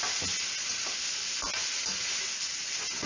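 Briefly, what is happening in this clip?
Pieces of steak sizzling as they brown in a hot pot for a beef stir fry: a steady hiss with occasional clicks and knocks.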